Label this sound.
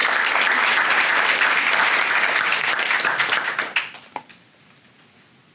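applause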